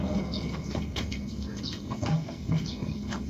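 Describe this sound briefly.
Paint roller on an extension pole being dipped and worked in a bucket of latex primer.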